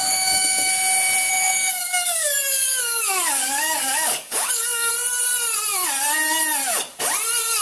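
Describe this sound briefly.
Pneumatic die grinder with a small cutting disc spinning at high speed: a high whine whose pitch sags and recovers repeatedly as the disc bites into and comes off the rim of a steel tin can, cutting away its lip.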